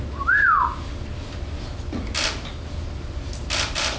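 A person whistling once, a short whistle of about half a second that rises and then falls in pitch, less than a second in. Two faint, brief noises follow later.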